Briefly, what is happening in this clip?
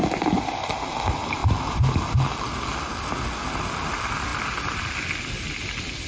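Sparkling water poured into a paper cup, fizzing and popping, the fizz slowly dying away.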